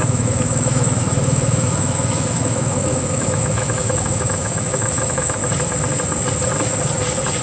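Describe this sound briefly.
Steady high-pitched drone of insects in the vegetation, unbroken, with a fainter lower hum beneath it.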